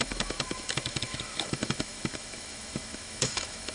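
Computer mouse in use: a run of quick clicks from the scroll wheel over the first two seconds, then a sharp double click about three and a half seconds in, which opens a folder.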